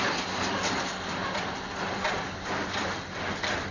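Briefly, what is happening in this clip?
An Oliver small square baler running off a tractor, taking in loose hay: the pickup and plunger clatter rapidly over the steady drone of the tractor engine.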